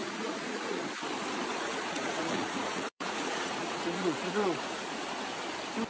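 Shallow, rocky river rushing and splashing steadily over stones. The sound cuts out for an instant about halfway through.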